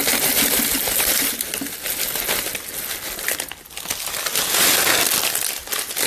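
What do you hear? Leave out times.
Clear plastic bag of crunchy cereal crinkling loudly as it is handled and cereal is poured out of it into a bowl, the dry pieces rattling in. It comes in three spells.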